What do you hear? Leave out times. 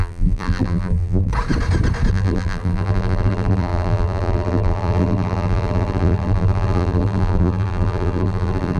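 Motorcycle engine running steadily while riding, with wind rumbling on the microphone.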